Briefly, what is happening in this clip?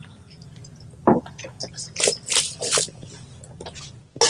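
Spoon stirring and tossing chopped salsa in a stainless steel mixing bowl.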